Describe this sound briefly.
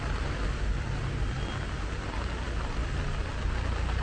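Steady rain on a city street, with traffic on the wet road.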